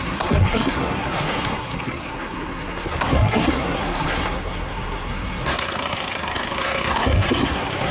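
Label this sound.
engine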